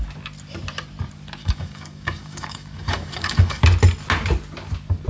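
Handling noise from a handheld phone: irregular small clicks and knocks, with a cluster of louder thumps about three and a half seconds in, over a steady low hum of aquarium equipment.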